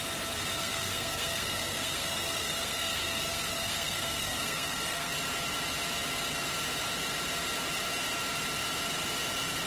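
Cabin noise inside a CH-53E Super Stallion helicopter in flight: its three turboshaft engines and rotor drive make a loud, steady rumble with a high whine of several steady tones on top. The pitch of the whine shifts slightly about halfway through.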